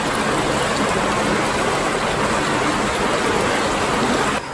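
Floodwater rushing steadily along the floor of a flooded pedestrian underpass that has been turned into a stream. The sound cuts off abruptly near the end, giving way to a quieter rush.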